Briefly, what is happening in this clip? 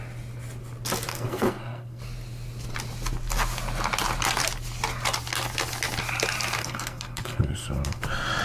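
Baseball card pack wrappers being torn open and crinkled, in several spells of rustling.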